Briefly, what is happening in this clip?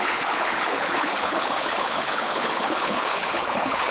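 Fast-flowing stream rushing steadily, with splashing where the blades of a homemade wooden paddle wheel dip into the current.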